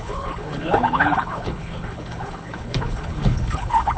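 Domestic turkey gobbling twice, a rapid rattling call about a second in and again near the end.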